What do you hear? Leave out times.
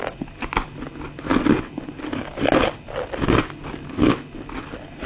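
Close-up biting and chewing of soft chunks of ice coated in freezer frost.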